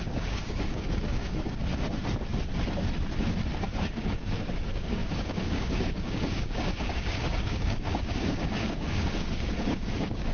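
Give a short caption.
Steady wind rushing over the microphone held at the open window of a moving passenger train, over the continuous running noise of the carriage on the rails.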